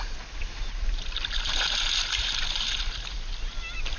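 Water splashing and sloshing as a large common carp thrashes at the surface beside a float tube. The splashing is loudest about two seconds in, over a steady low rumble.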